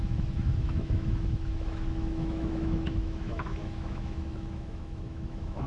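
Wind noise on the microphone over a steady hum aboard a small fishing boat, with a few light knocks as a freshly caught mangrove snapper is handled on the deck.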